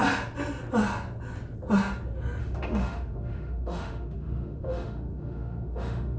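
A man gasping and moaning in distress, short heavy breaths about one a second that grow fainter after the first few, over a low steady hum.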